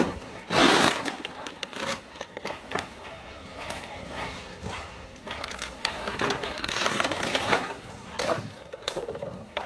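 Footsteps crunching and scuffing over burnt debris and loose strips of charred material, with uneven knocks and crackles as pieces shift underfoot.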